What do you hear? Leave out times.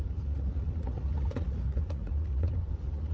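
Stock Suzuki Jimny driving on a rough dirt track, heard from inside the cabin: a steady low rumble of engine and tyres, with a few light knocks.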